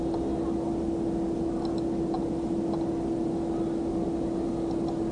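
Steady electrical hum with a constant single pitch over background hiss, with a few faint ticks.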